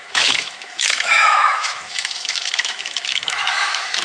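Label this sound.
hatch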